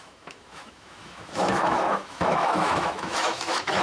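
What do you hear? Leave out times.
Craft supplies being handled and gathered up: rolls of vinyl rubbing and knocking together and plastic-packaged cartridges clattering against each other. A couple of light clicks first.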